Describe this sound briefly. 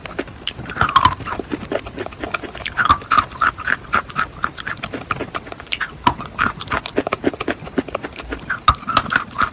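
Close-miked biting and chewing of school chalk: dense, crisp crunching and crumbling clicks.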